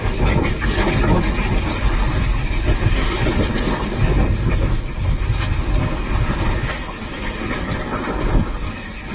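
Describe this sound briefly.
Pivot Switchblade full-suspension mountain bike descending a dry dirt trail: continuous rattling of the bike and tyres crunching over dirt and small stones.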